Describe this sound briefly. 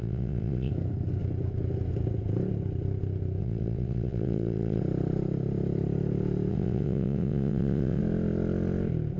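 Yamaha Jupiter MX motorcycle engine, bored up to 177 cc with a 62 mm piston, running as the bike is ridden.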